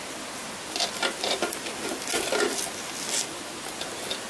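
Fingers handling a plastic toy cottage, pulling the cut-out flames off its roof: a scatter of light taps and clicks between about one and three and a half seconds in, the sharpest a little after two seconds.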